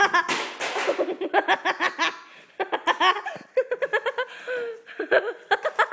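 Hearty laughter in quick runs of ha-ha bursts, with a short breathy rush about half a second in.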